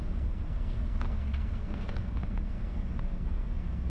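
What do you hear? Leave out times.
Bus driving on winter city roads: its engine running steadily under heavy road noise, with scattered light rattles and clicks throughout.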